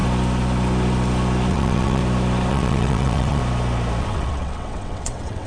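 Cessna 172's four-cylinder Lycoming piston engine and propeller running steadily. About four seconds in, the engine note drops to a lower, rougher running.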